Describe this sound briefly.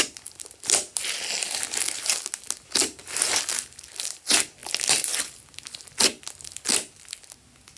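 Hands squeezing, stretching and pressing glossy slime, making irregular sharp crackling pops and clicks of trapped air, with two brief lulls.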